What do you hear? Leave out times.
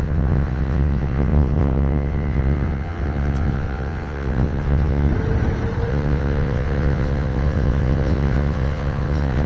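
Electric mountainboard riding over asphalt: a steady rumble of pneumatic tyres rolling on the road and wind, with a thin electric-motor whine that slides up in pitch as the board picks up speed.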